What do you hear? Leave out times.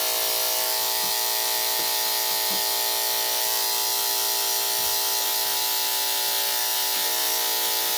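Corded electric dog grooming clippers running with a steady hum while they trim the fur between a dog's paw pads.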